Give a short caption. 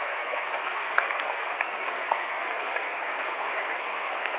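Shallow rocky stream rushing and splashing over stones in small cascades: a steady, even rush of water with a few brief brighter splashes.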